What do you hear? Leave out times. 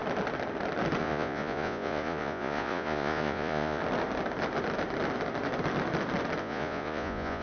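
Fireworks barrage.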